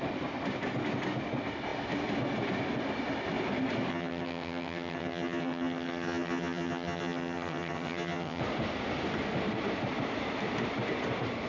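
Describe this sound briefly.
Passenger carriages of a steam-hauled train rolling past close by, wheels clicking steadily over the rail joints.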